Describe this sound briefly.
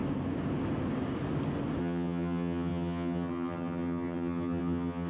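Steady road noise inside a moving car: engine and tyres running on pavement.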